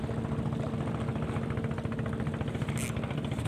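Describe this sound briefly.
Small boat's engine running steadily while the boat is underway.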